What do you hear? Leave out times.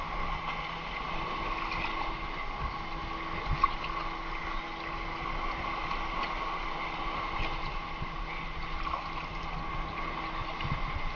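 Shallow seawater sloshing and lapping around a person wading chest-deep, with wind buffeting the microphone and a faint steady hum underneath.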